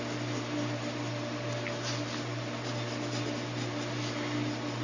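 Pencil lead scratching on paper in short sketching strokes, over a steady low hum.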